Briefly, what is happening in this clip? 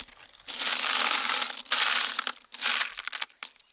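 Stream water trickling and sloshing.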